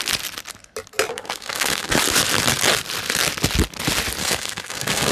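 Plastic bubble wrap crinkling and rustling as hands unwrap a parcel, with a dull thump about three and a half seconds in.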